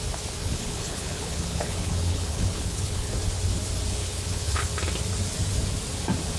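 Steady sizzling of food frying, over a low steady hum, with a few faint clicks.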